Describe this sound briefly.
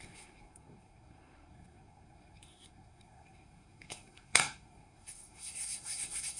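Cutlery on a plate while eating.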